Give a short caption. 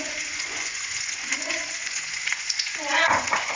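Sliced onions frying in a pan, a steady sizzling hiss.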